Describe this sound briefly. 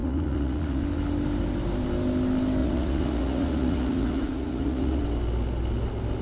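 Bass boat's outboard motor running at speed.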